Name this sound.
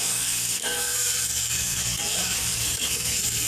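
frying food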